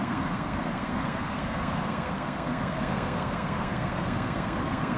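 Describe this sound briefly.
Steady rushing of river water flowing past the stone embankment, an even noise with no breaks.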